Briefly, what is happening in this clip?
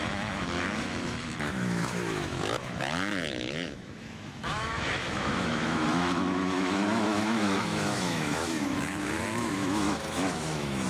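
Motocross dirt-bike engines racing, the pitch repeatedly rising and falling as the riders open and close the throttle and shift gears.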